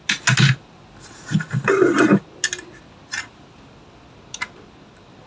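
Sharp clicks and knocks of a model bus being picked up and handled, with a short scraping rustle about one and a half seconds in and a few fainter clicks after.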